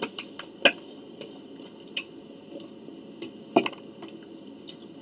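Irregular small clicks and taps of eating at the table, with chewing. The two loudest clicks come about half a second in and about three and a half seconds in.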